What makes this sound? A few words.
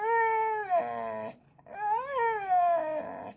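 dog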